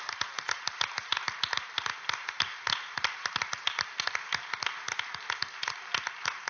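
Audience in a lecture hall applauding: many hands clapping in a dense, steady patter.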